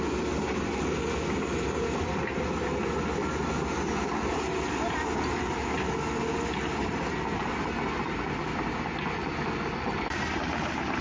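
Diesel engine of a Cat 320 hydraulic excavator running steadily at close range, a dense low rumble with a steady drone underneath. The sound shifts about ten seconds in.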